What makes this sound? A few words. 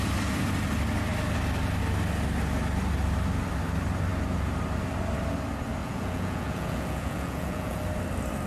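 jet engine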